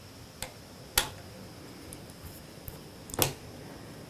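Small sharp clicks of a jeweler's screwdriver and tiny screws against the metal screen brackets of a laptop: four clicks, two louder ones about a second in and near the end, over a faint steady hiss.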